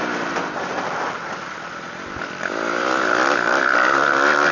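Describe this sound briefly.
Motocross dirt bike engine heard close up from the bike itself, revving up hard and easing off again in four big surges, its pitch rising and falling with the throttle.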